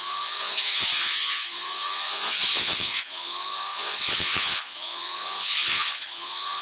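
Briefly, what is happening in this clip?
Electric hand planer running and shaving the surface of a wooden board.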